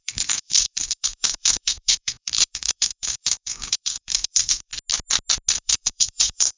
Sound effects > Objects / House appliances
Some coins being tossed in my hands, chopped down to small clips